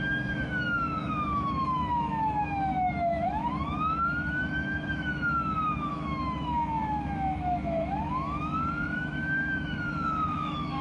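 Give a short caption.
Emergency vehicle siren wailing.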